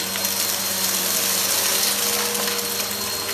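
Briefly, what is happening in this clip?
Bissell upright vacuum cleaner running with a steady motor whine and hiss, its brush roll, on a freshly replaced belt, pulling up lint and grit from a heavily soiled carpet. Scattered crackles and ticks come as debris is sucked in.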